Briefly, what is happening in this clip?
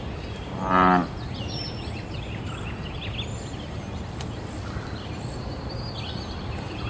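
Male American bullfrogs calling.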